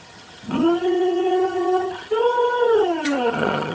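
A woman's voice holding two long wordless notes: the first steady for over a second, the second rising slightly, then sliding down as it fades.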